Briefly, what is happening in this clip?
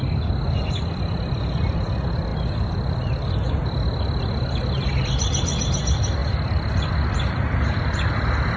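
Outdoor ambience: a steady low rumble, a thin steady high tone, and scattered short bird chirps now and then.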